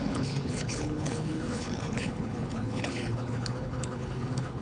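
A flying insect buzzing close by, its drone wavering in pitch, while a knife and fork clink and scrape on a ceramic plate as a steak is cut, with a few sharp clicks in the second half.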